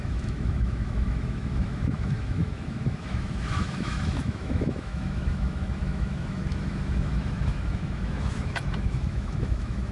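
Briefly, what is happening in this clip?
Jeep driving slowly over a rutted dirt road, heard from inside the cabin: a steady low engine and tyre rumble with a few knocks and rattles from the bumps.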